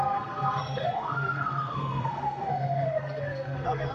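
A wailing siren: a quick rise in pitch about a second in, then a slow fall over about three seconds, starting again at the very end. In the first second a steady chord of several tones sounds, over a continuous low hum.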